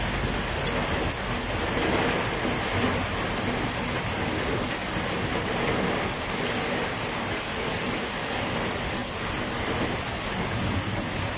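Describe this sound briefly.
Steady rain pouring down in a spring thunderstorm.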